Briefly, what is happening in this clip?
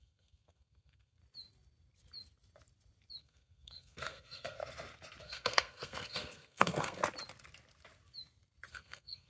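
Vervet monkeys handling and eating fruit pieces.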